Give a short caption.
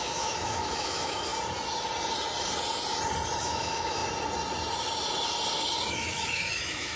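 Hand soldering torch burning with a steady hiss and an even tone in it while heating a 2-inch copper pipe joint for soldering; the hiss changes a little as the flame is moved.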